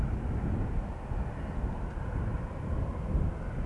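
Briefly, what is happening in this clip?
Boeing 737 airliner's jet engines heard outdoors as a steady noise, strongest in the low end.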